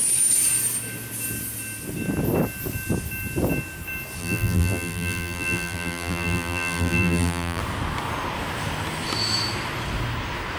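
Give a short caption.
Double-stack intermodal freight cars rolling past.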